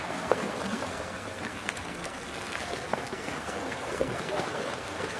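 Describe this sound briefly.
Small ocean waves washing and lapping at the shoreline: a steady wash of water broken by many small, irregular splashes.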